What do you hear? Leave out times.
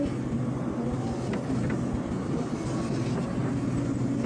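Hydraulic excavator's diesel engine running steadily at working speed while earth is moved, with scattered sharp knocks and clunks from the bucket and soil throughout.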